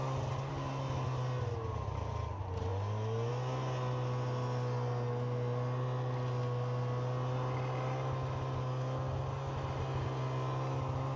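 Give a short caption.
Ski-Doo Skandic SWT snowmobile engine running steadily under load while towing a sled and a 30 ft cedar log through snow.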